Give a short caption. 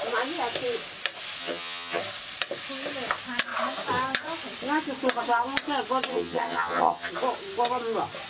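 A metal ladle scraping and knocking against a black metal kadai (wok) as potatoes are stirred, with many sharp clicks and squeaky scrapes over a steady frying sizzle.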